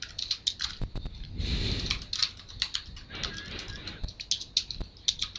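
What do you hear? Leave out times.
Computer keyboard being typed on: irregular runs of quick keystroke clicks with short pauses between them.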